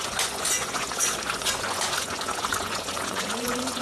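Potatoes in a thin tomato-curry sauce with a little added water boiling in an aluminium pot: steady bubbling with many small pops.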